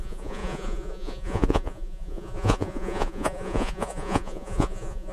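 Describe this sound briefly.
Close-up crunching and chewing of reshaped shaved ice, a block of shaved ice pressed back into shape, crunchy and powdery.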